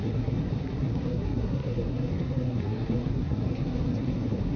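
Jet airliner cabin noise in flight: the turbofan engines and rushing air make a loud, steady drone, with steady low hums running through it.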